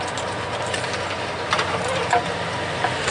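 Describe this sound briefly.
Light metallic clinks and taps from the piston and cylinder of a Reiter KB1 air power hammer being worked into place by hand.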